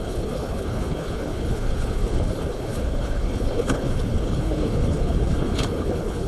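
Shallow stream rapids rushing over flat rock: a steady, low, rumbling wash of water. Two brief sharp clicks cut through it, one past the middle and one near the end.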